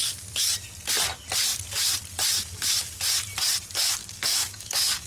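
Hand-held steel wire brush scrubbing back and forth on a crumbling concrete edge, a rhythmic scratchy rasp at about two strokes a second, brushing off loose concrete.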